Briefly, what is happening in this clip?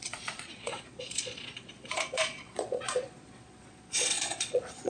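Scattered sharp clicks and knocks of handling.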